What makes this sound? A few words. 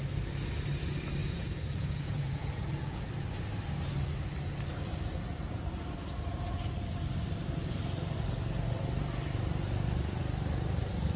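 vehicle engine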